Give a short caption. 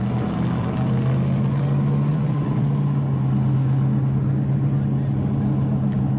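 Early-1960s Chevy II's engine running as the car pulls away and drives off, a steady low exhaust note.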